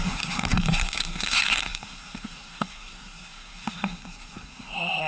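Rossignol skis scraping and chattering over hard-packed snow on a downhill run, with knocks and wind on the camera. The sound is loud for about two seconds, then eases to a quieter hiss. A person's voice sounds briefly near the end.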